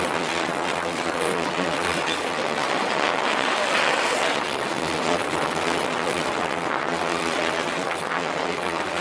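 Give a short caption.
Train running along the track with a steady rumble and clatter of wheels on rails.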